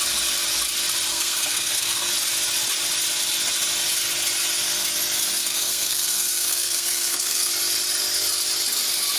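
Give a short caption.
Vibratory bowl feeder running steadily: a constant hum with the dense, hissing rattle of many small steel bicycle-chain pins jostling in the bowl and along its spiral track.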